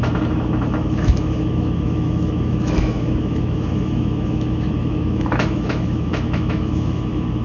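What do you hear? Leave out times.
Steady low hum of room noise with a few soft knocks and scrapes.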